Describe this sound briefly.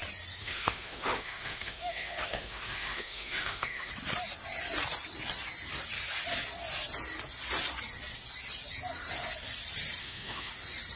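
A steady, fast-pulsing high trill from a jungle insect chorus.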